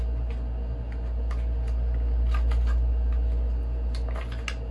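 Light cardboard handling: scattered clicks, taps and scrapes as a small kraft-paper sleeve is turned over and pried open by hand, over a steady low hum.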